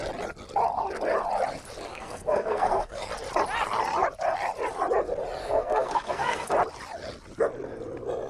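Dogs vocalizing almost without a break as a loose dog tussles with a leashed Siberian husky: a run of wavering whines, yips and barks, easing off near the end.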